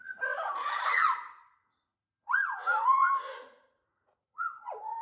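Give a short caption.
Blue-fronted amazon parrots calling in five loud bouts, each mixing whistled, sliding notes with harsh squawks, with short pauses between them. This is the very loud calling these parrots make when excited in the run-up to the breeding season.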